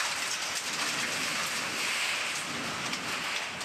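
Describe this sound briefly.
Heavy wind-driven rain in a violent storm: a dense, steady hiss and patter of drops, swelling and easing a little.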